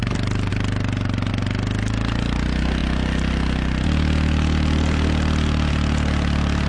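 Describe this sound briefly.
ATV engine running under load as it pulls through deep snow.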